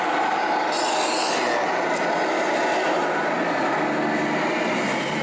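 Engine sound from a radio-controlled scale truck, steady over dense background noise, with a short high hiss about half a second in and a steady low hum joining near the end.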